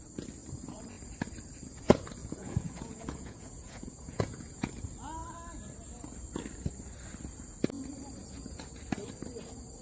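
Tennis balls being hit with rackets and bouncing on a hard court: sharp, hollow pops every second or two, the loudest about two seconds in. A short shouted call comes around the middle, over a steady high hum.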